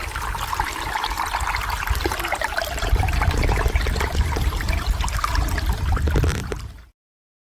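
Shallow spring-fed stream trickling faintly over stones, with a low rumble joining about three seconds in. The sound cuts off suddenly about seven seconds in.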